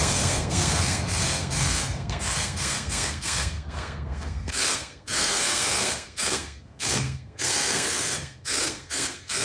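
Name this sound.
spray can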